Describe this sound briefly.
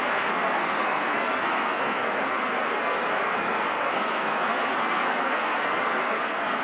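Steady rain falling on a roof, an even hiss of drops with no change in strength.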